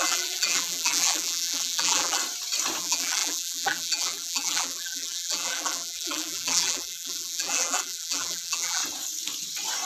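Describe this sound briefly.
A metal spatula is scraping and stirring diced potatoes and onions in spice paste around a black kadai, over a steady sizzle of frying.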